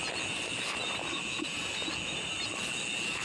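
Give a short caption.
Night-time insect chorus: a steady high trill throughout.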